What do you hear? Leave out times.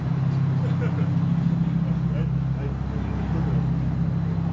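City street sound: a steady low hum of vehicle engines and traffic, with people talking in the background.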